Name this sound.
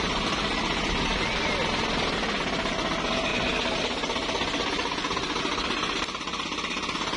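truck engine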